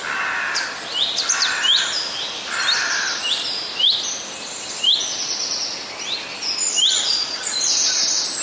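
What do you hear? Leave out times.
Birds chirping.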